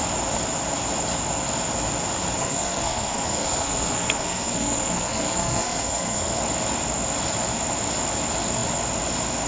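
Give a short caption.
Steady, high-pitched chorus of insects that does not let up, over constant background noise.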